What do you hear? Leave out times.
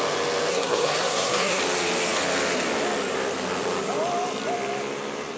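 Speedway motorcycles racing on a dirt oval, their single-cylinder engines rising and falling in pitch as the riders rev through the turns.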